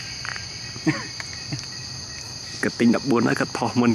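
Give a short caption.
Steady high-pitched drone of insects, a cricket or cicada chorus, throughout.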